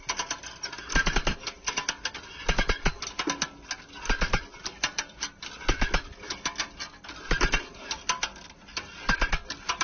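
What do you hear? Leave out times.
Hand-cranked ratchet wire tensioner pulling fence wire tight. Its pawl clicks rapidly over the ratchet gear in repeated runs of clicks, one run with each stroke of the handle.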